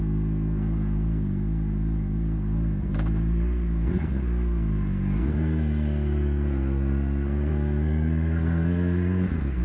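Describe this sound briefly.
Sport motorcycle engine, heard close from a camera mounted on the bike, running at low speed through the paddock.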